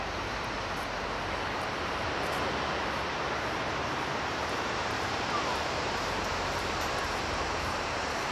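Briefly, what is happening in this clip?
Steady rushing outdoor background noise with no distinct events, only a few faint ticks.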